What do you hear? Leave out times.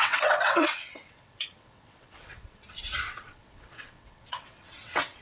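Scattered light clicks, taps and rustling in two clusters.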